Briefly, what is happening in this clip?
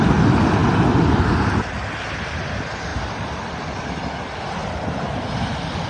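Small Gulf of Mexico waves breaking and washing up the sand.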